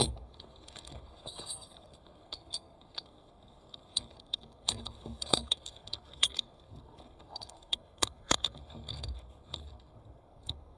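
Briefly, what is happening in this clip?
Steel choker chain clinking and rattling in irregular sharp clinks as it is handled and wrapped around a log and hooked into a red choker hook, setting the log up to be winched.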